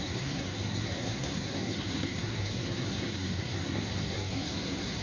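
Steady low mechanical hum with a hiss, a machine running in the background, with no distinct knocks or clicks over it.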